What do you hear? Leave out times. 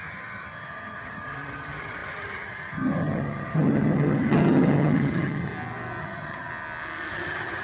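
Cordless electric beard trimmer buzzing steadily as it cuts through a full beard.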